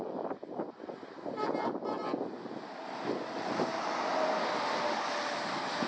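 Scania R580 V8 lorry pulling a container trailer approaches and passes close by on a wet road. Two short horn toots sound about two seconds in, then the engine and the hiss of tyres on wet tarmac swell to their loudest as it goes past.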